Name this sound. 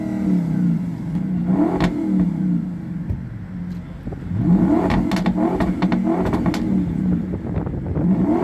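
car exhaust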